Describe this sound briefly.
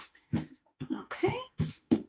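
Fabric scissors snipping through thick layers of quilted fabric and batting, a long run of short crisp cuts.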